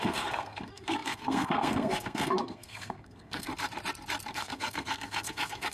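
White radish being grated on a flat stainless-steel hand grater over a steel bowl: quick repeated rasping scrapes, several strokes a second, as the radish is shredded.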